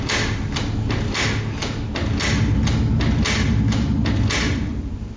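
Canon E410 inkjet printer's mechanism running as it readies its first print job: a low motor hum with a sharp click about once a second and lighter clicks between, stopping about four and a half seconds in.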